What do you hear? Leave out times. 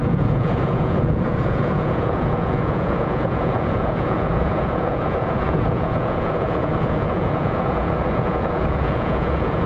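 Steady rumble and rushing air noise inside the cockpit of a Schweizer 2-33 training glider during its aerotow takeoff run across a grass strip.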